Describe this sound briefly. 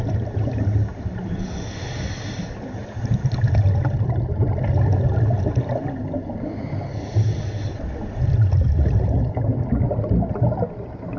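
Scuba diver breathing through a regulator underwater.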